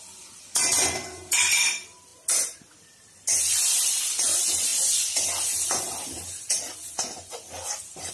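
Metal spoon knocking three times against the kadai as spice powders go into hot oil, then a loud sizzle starting about three and a half seconds in and slowly dying down while a spatula scrapes and taps around the pan, stirring the frying masala.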